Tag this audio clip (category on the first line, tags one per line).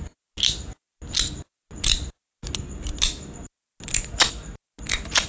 Sound effects > Other mechanisms, engines, machines
cock
clip
handgun
reload
gun
magazine
weapon
pistol